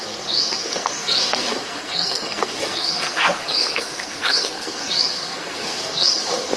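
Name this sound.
chirping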